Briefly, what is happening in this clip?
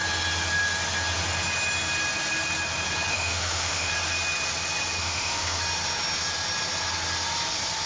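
A line of diesel-electric freight locomotives (Cotton Belt, Southern Pacific and Union Pacific units) passing close by, their engines running under load as they pull upgrade, with a steady low drone and a high whine on top.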